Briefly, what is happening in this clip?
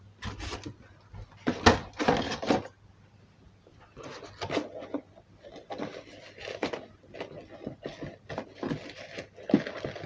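Rustling, rubbing and scattered clicks of things being handled and rummaged through while the phone is moved around.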